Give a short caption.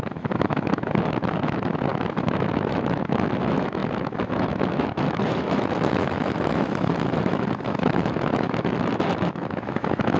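Steady rush of wind over the microphone of a camera on a moving bicycle.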